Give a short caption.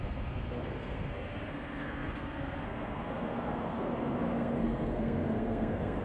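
Riding noise on a motorbike in traffic: wind rushing over the camera microphone over the bike's running engine.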